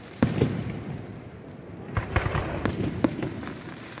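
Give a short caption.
Aerial firework shells bursting in a display.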